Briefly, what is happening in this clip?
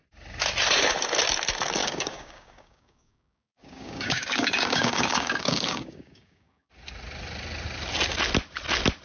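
A run of about six short bursts of a car tyre rolling over and crushing objects: crackling, cracking and snapping over a low rumble. Each burst stops suddenly, with a brief silence before the next.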